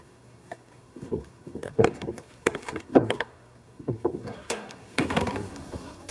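Scattered knocks, clicks and rustles of hands handling a water bucket, the submersible pump placed in it and its hoses, with a longer rustle of handling in the last second or so.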